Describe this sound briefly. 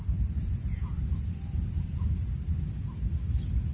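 Outdoor wetland ambience: birds give short, scattered chirps over a steady high insect buzz, under a constant low rumble that is the loudest sound.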